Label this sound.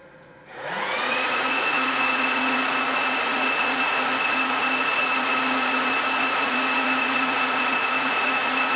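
server fan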